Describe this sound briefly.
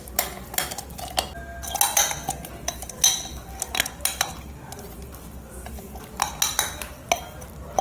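Stainless steel tumblers clinking and ringing as they are handled, greased inside with a silicone brush and set down on a stone floor. The clinks come irregularly in quick clusters.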